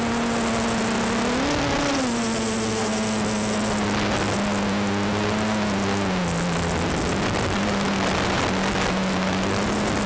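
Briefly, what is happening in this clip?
Micro quadcopter's Turnigy 1811 brushless outrunner motors and propellers humming in flight.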